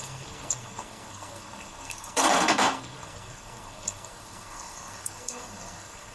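Hot oil sizzling faintly with small pops around a stuffed dough parcel deep-frying in a kadai. About two seconds in comes a brief clatter of metal kitchenware, the loudest sound here.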